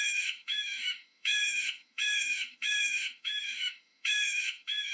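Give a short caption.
An eagle calling.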